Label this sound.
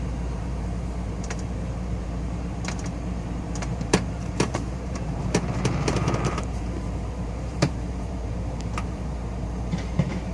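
hum and clicks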